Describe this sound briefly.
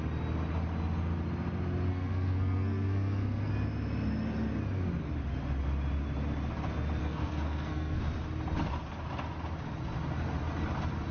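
Cummins ISC diesel engine of a 2002 Gillig Advantage transit bus pulling away, heard from inside the bus.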